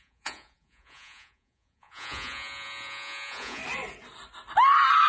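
Electric hair clippers buzzing steadily for about two seconds, starting about two seconds in, then a woman's loud, long scream that breaks out suddenly near the end.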